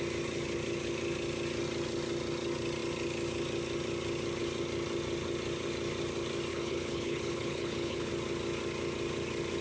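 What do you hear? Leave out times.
Aquarium air pump giving a steady buzzing hum as it drives the sponge filter.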